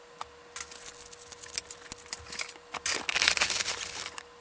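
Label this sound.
coins and bag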